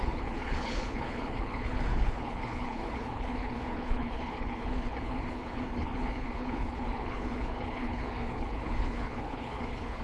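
Wind rushing over the microphone and tyre noise on asphalt from an electric bike rolling along a road, with a faint steady hum underneath.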